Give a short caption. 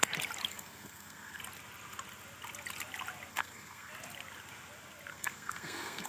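Pond water splashing and sloshing as people wade chest-deep, with many small, scattered splashes and drips.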